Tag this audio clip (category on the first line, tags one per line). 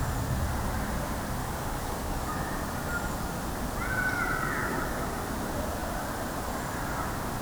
Soundscapes > Nature
soundscape
Dendrophone
data-to-sound
phenological-recording
raspberry-pi
artistic-intervention
field-recording
weather-data
natural-soundscape
sound-installation
alice-holt-forest
modified-soundscape
nature